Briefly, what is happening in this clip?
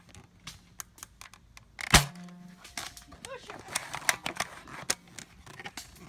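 Handling clicks and rustling as an airsoft rifle with a mounted camera is carried through leafy brush.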